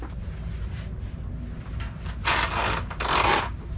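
A person settling onto a bed with blankets: fabric rustles and scrapes twice in a row about halfway through, over a steady low rumble.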